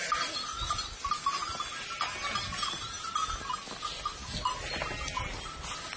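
A small herd of goats: bells clinking in short, repeated notes, with an occasional bleat.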